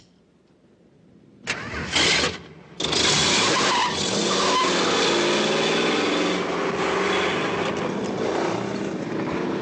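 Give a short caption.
Car engine revving hard while the tyres spin and skid on a dirt lot.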